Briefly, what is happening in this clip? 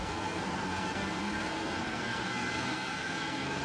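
Interior running noise of a ČD class 460 'Tornado' electric multiple unit pulling away from a station, with a low motor hum that rises in pitch as the train gathers speed.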